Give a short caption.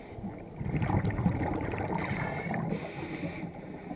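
Scuba regulator exhaust bubbles heard underwater.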